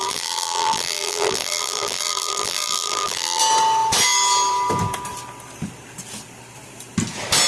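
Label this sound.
gunfire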